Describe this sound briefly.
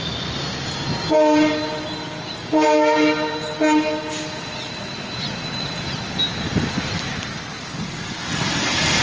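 A locomotive horn sounding five short blasts.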